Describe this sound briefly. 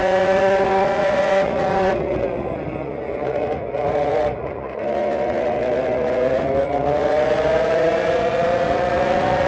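Onboard sound of a vintage direct-drive racing kart's two-stroke engine at full throttle, its note climbing steadily along the straights.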